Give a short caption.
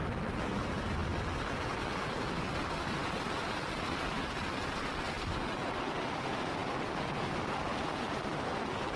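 Heavy rain falling steadily on a wet paved street, a constant hiss.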